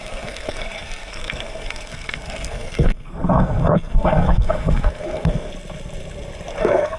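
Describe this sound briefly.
Muffled underwater water noise with gurgling and sloshing, heard through an underwater camera.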